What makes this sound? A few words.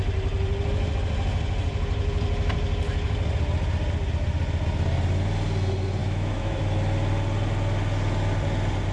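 vehicle engine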